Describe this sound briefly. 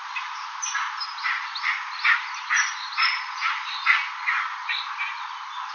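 Eastern imperial eagle calling.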